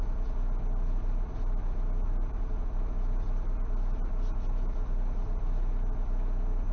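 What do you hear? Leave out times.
Semi truck's diesel engine idling steadily, heard from inside the cab.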